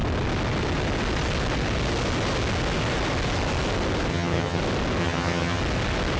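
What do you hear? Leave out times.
RS-25 liquid-hydrogen/liquid-oxygen rocket engine E2063 firing at full run in a hot-fire test: a loud, steady, unbroken rushing rumble that runs from deep bass up to hiss.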